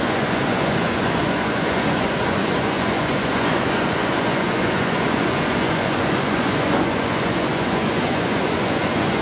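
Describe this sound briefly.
Grain-handling machinery in a grain store making a steady, loud rushing noise with a faint hum, as grain is conveyed and poured onto the piles.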